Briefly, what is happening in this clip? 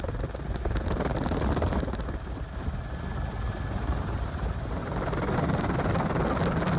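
Helicopter in flight, its rotor and engine heard through an open door with heavy wind rush on the microphone.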